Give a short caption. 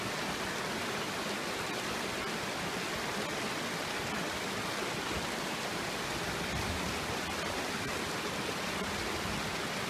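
Shallow stream rushing over rocks.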